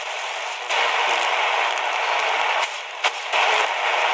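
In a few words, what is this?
radio static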